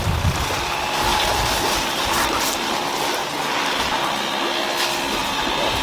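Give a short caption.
Running water, a steady rushing flow.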